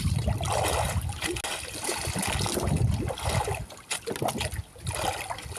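Sea water slapping and trickling against the hull of a small wooden boat rocking on the swell, with a few sharp knocks scattered through.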